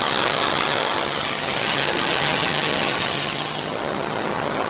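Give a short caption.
Ocean surf.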